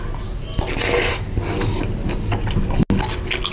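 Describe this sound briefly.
Close-up wet eating sounds: fingers squishing rice into oily mutton curry gravy on a plate, and open chewing of rice and mutton. The sound is a steady run of short wet clicks and smacks.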